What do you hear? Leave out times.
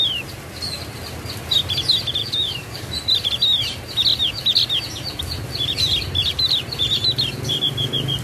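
Javan grey-throated white-eye (opior jawa) singing.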